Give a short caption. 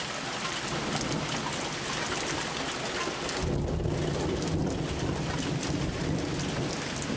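Steady rain falling.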